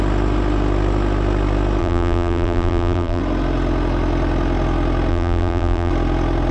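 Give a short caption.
Diesel engine of a Volvo BM 6300 backhoe loader running steadily as the machine drives.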